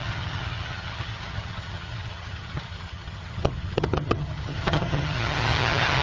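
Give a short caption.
Aerial fireworks bursting: a quick cluster of sharp cracks.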